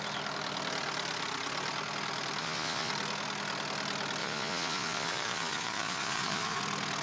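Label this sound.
tractor engine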